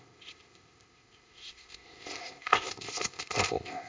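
Sheets of tracing paper rustling and crackling as they are handled, starting about halfway through, with two sharp crackles in the last second and a half.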